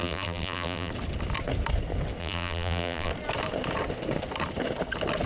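Downhill mountain bike clattering and rattling over a rough, rocky dirt trail at speed: a fast, irregular run of sharp knocks and rattles over a constant low rumble.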